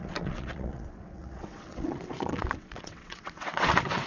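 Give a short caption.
Footsteps and scuffing in dirt and dry brush as a loaded fishing kayak is hauled down a bank, with scattered knocks and scrapes from the kayak.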